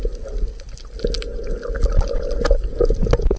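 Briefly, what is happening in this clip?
Underwater sound picked up through a chest-mounted camera's waterproof housing.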